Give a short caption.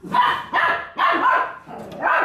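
Blue heeler (Australian cattle dog) puppies barking at play: many short, sharp, high barks and yips in quick clusters, with brief pauses between.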